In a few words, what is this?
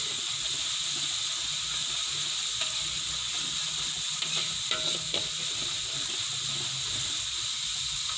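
frying food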